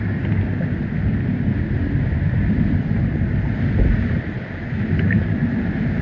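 Steady low rumble and hiss of agitated, foaming water, with wind buffeting the microphone.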